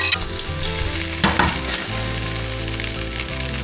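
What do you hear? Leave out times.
Butter sizzling in a hot frying pan. Sliced mushrooms are scraped in off a wooden cutting board, with a series of sharp knocks and scrapes of board and knife against the pan.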